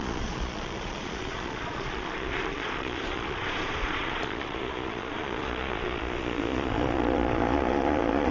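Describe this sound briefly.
Twin Pratt & Whitney Canada PW306D turbofans of a Cessna Citation Latitude business jet landing.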